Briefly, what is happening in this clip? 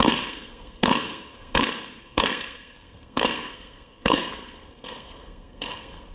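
Springfield XD(M) 5.25 semi-automatic pistol firing a stage string.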